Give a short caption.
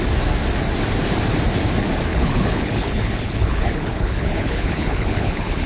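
Small sea waves washing in among volcanic rocks and over a pebble beach: a steady rushing wash of surf.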